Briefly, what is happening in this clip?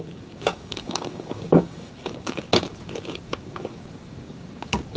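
Clear plastic bag holding small erasers being handled: the plastic crinkles and the erasers inside knock and click in irregular short bursts.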